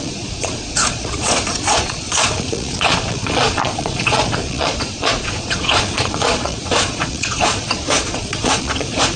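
Close-miked chewing of crisp, crunchy food: a run of sharp crunches, about two or three a second.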